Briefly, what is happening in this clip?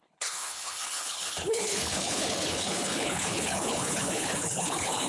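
Swamp buggy's 468ci Chevy big-block V8 being started.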